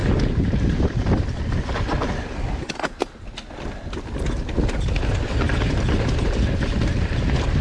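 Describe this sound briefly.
Wind buffeting an action camera's microphone, mixed with the rumble and rattle of a downhill mountain bike running fast over a rough trail.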